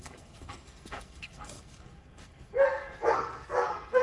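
German Shepherd dog barking four times in quick succession, about two barks a second, starting about three seconds in.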